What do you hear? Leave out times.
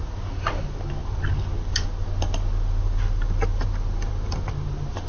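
Computer keyboard being typed on: a dozen or so irregular key clicks.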